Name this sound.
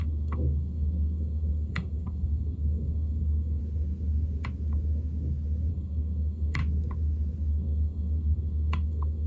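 keyboard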